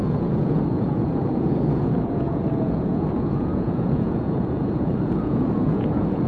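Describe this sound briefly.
Steady road, tyre and engine noise inside a police cruiser at highway speed, with a siren faintly wailing, slowly rising and falling in pitch.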